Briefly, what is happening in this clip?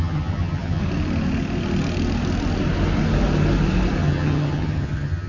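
City street traffic.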